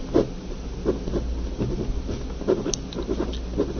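Pen drawing on paper, picked up close: soft, irregular strokes and ticks, with one sharp click about three seconds in.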